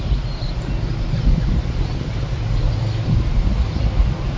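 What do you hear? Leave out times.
Outdoor ambience: a low steady hum with scattered faint, high bird chirps.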